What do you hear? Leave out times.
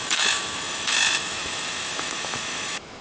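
Homebuilt signal tracer's speaker giving out amplified hiss with a steady buzz, broken by three short bursts of crackle as the probe is handled.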